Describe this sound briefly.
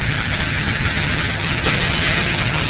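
Outdoor city street ambience in wet snow: a steady hiss over a low rumble.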